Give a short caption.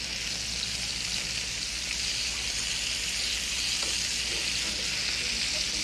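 Beef steaks sautéing in hot butter with a little oil in a frying pan: a steady sizzle as the steaks brown.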